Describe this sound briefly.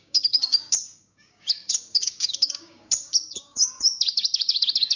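Crimson sunbird (burung konin) singing: rapid high-pitched trills and fast runs of sharp chip notes, with brief pauses between phrases.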